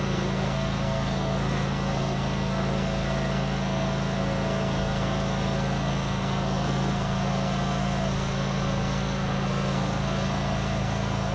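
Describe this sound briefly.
Bulldozer diesel engine running steadily at a constant speed, a low even drone with no revving.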